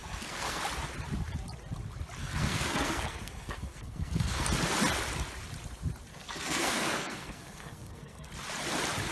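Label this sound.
waves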